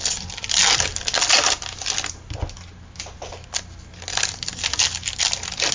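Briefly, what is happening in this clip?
Foil wrappers of Topps Stadium Club baseball card packs being torn open and crinkled one after another.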